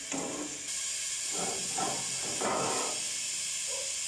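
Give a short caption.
A metal rod scraping and clanking against round metal baking pans as they are dragged out across the oven's metal floor.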